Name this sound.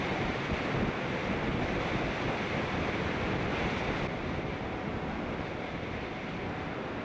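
wind noise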